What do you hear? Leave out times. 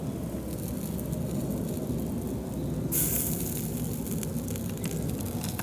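Hamaguri (Japanese hard clams) grilling in their half-shells in butter and soy sauce over a wood campfire: a steady low sizzle with scattered small pops.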